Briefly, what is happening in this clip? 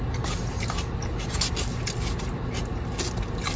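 Close-up chewing and biting of sauced fried chicken and rice, with scattered small clicks and a plastic fork scraping the foam takeout container, over a steady low hum inside a car.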